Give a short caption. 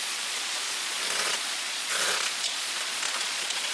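Steady rushing hiss of a mountain stream, with a few light rustles and taps as a wooden branch is wedged up under a tarp as a pole.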